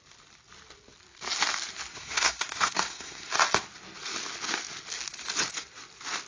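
Bubble wrap and plastic film being crinkled and pulled apart by hand, with many sharp crackles. It is quiet at first and the crinkling starts about one and a half seconds in.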